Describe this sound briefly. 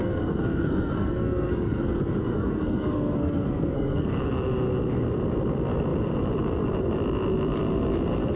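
Several twin-cylinder racing motorcycles running at high revs, their engine notes rising and falling in pitch as they accelerate and shift.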